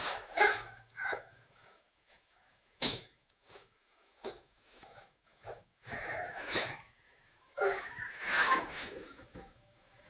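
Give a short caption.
Scattered soft rustles and breathy sounds with a few light knocks.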